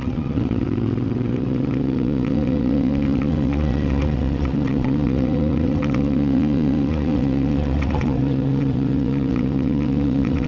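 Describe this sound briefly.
CFMoTo 450 MT's parallel-twin engine running while riding, its note dropping and climbing again several times as the revs change, with a few brief sharp knocks along the way.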